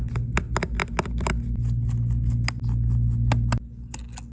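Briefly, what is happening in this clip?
Small sharp clicks and taps of metal tweezers and a spudger working an opened iPhone's internal brackets and flex-cable connectors, over a steady low hum.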